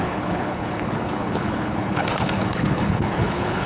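Feral pigeons, with a brief low coo late on and a quick run of sharp clicks and taps a little past halfway, over steady outdoor background noise.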